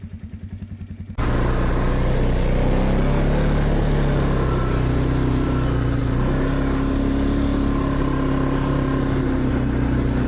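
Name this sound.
ATV engine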